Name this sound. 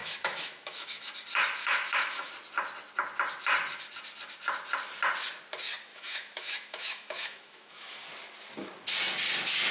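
sandpaper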